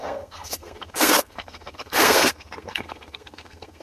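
Close-miked mouth sounds of someone eating spicy fire noodles: a soft slurp as the bite goes in, then two loud hissing rushes of air at the mouth, a short one about a second in and a longer one about two seconds in.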